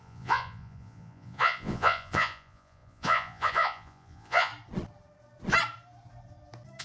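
A dog barking repeatedly, about a dozen short barks at an uneven pace, over a steady low hum.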